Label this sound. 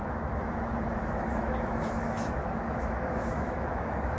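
background noise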